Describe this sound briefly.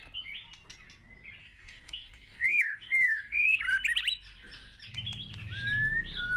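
White-rumped shama singing loudly in rapid, varied whistled phrases and repeated note series, mixed with sharp clicking "tak" calls.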